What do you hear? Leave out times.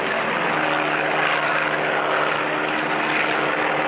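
A propeller biplane's engine running steadily in flight, an even drone with no change in pitch or level.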